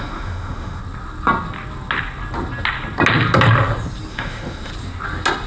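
Pool balls clacking: sharp clicks of a cue tip and balls striking one another. The loudest cluster of clacks comes about three seconds in, with single clicks before and after.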